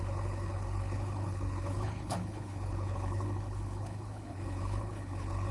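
Vehicle engine idling with a steady low drone. There is a single sharp click about two seconds in.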